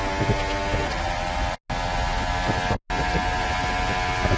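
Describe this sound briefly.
Williams FW42 Formula 1 car's Mercedes 1.6-litre turbocharged V6 hybrid engine at full throttle, recorded from the onboard camera, its pitch climbing and resetting as it shifts up through the gears.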